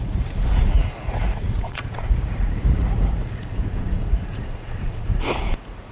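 An insect chirping steadily outdoors, short high chirps at one pitch about three times a second, over low rumbling noise. There is one sharp click about two seconds in and a brief hiss just before the sound drops quieter near the end.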